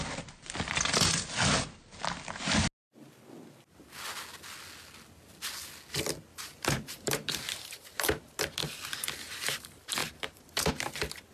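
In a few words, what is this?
slime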